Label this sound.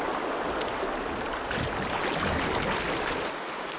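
creek water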